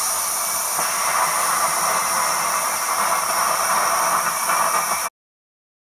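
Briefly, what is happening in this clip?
Hypertherm Powermax 30 air plasma cutter's torch cutting through steel plate.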